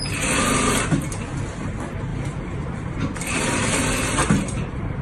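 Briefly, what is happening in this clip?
Brother industrial single-needle sewing machine stitching through bulky layers of cotton pouch fabric in three short stop-start runs, over a steady low hum.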